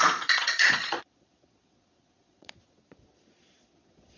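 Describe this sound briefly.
Ping pong balls clicking against a table tennis table and paddle in quick runs of bounces, some hits ringing briefly.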